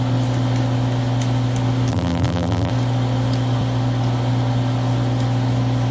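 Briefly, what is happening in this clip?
Steady low hum.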